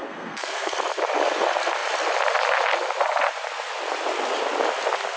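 A tractor-trailer hauling a shipping container passes close by: a steady hiss of tyres on the road with rattles and clanks from the container and chassis. It starts abruptly less than half a second in and is loudest around one and a half to three seconds in.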